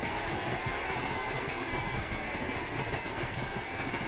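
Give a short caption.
ChS7 electric locomotive and its long rake of passenger carriages passing close by, with steady wheel-on-rail noise.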